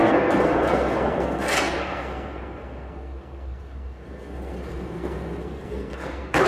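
Skateboard slamming down on a concrete garage floor, each hit ringing on in a long echo: a loud one at the start, a lighter knock about one and a half seconds in, and another loud one near the end.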